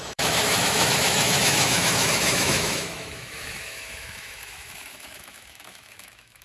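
Grain auger running loudly with soybeans pouring through it, a dense rushing mechanical noise that comes in abruptly and then dies away gradually over the last four seconds.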